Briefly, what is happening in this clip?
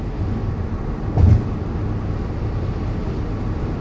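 Steady low rumble of a car's road and engine noise heard inside the cabin at highway speed.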